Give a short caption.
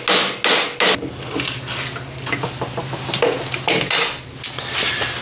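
Sharp metal-on-metal taps and knocks at a wood lathe's headstock as the draw collet is undone and the bottle stopper taken off its threaded mandrel. The knocks come in three quick groups of about four.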